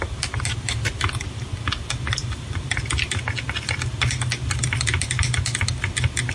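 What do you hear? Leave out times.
Plastic stirring stick ticking and scraping against the inside of a thin plastic cup as salt is stirred into water, a fast, irregular run of light clicks.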